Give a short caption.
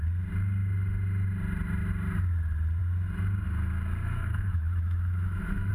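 Kawasaki ER-6f's 649 cc parallel-twin engine under way.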